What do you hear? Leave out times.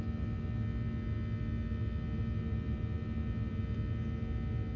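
Jet airliner's turbofan engines at climb power just after takeoff, heard inside the cabin: a loud, steady rumble with a steady whine of several tones over it.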